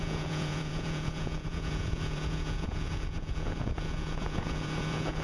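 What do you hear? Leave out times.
Fishing boat's engine running steadily under way, a low drone over a rushing hiss.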